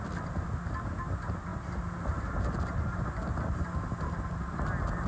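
Wind buffeting the microphone over the steady drone of a speedboat's engines running at speed across open water.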